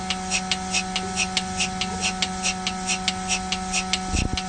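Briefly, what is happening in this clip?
Milking machine running on a cow.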